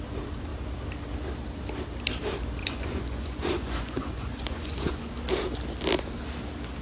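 A teething American Akita puppy chewing and gnawing on a plush toy: faint, irregular crunches and clicks, starting about two seconds in.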